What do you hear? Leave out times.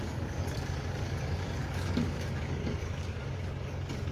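Eicher tractor's diesel engine running steadily under load as it pulls a fully loaded trolley through soft soil.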